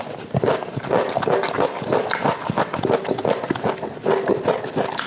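Close-miked chewing and biting of fried chicken eaten by hand: a rapid, irregular run of short mouth clicks and smacks, several a second.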